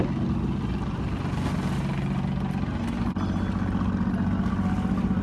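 Small boat's engine idling, a steady low hum, with a sharp click about a quarter second in.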